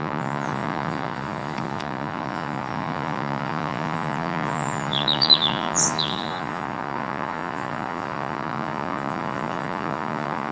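A few quick, high chirps from a small bird about five and a half seconds in, over a steady outdoor background hiss.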